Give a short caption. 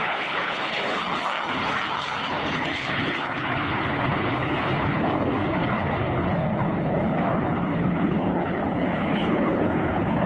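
Loud jet noise from an F-22 Raptor's two Pratt & Whitney F119 turbofans in afterburner during a high-power display manoeuvre.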